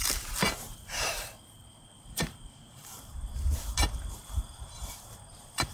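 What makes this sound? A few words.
tool strikes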